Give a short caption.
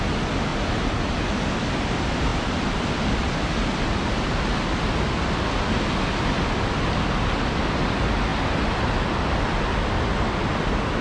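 Big Almaty River's white water rushing steadily down its concrete channel.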